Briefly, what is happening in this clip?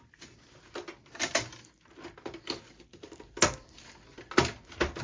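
Plastic front bezel of a Dell XPS 8910 desktop being prised off its metal chassis: a string of irregular sharp clicks and knocks as its clips let go.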